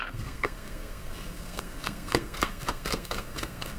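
A deck of tarot cards being handled: an irregular run of light clicks as the cards move against each other.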